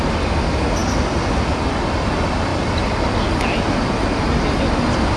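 Steady outdoor background rumble at a moderate level, with a faint click a little past the middle.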